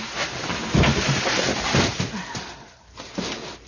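Plastic packaging wrap rustling and crinkling as metal press parts are lifted out of it, with a sharp knock about a second in; a few lighter knocks follow as it dies down.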